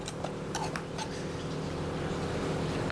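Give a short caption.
Steady mechanical hum of commercial kitchen equipment, made of several low level tones, growing slightly louder.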